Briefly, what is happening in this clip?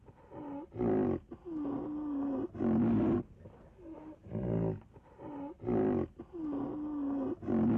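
A large animal calling over and over.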